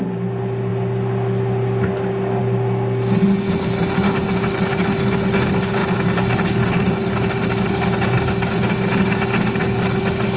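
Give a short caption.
Metal lathe running steadily, its chuck spinning with a steady hum and whine from the motor and gearing, while a tool cuts a steel bushing.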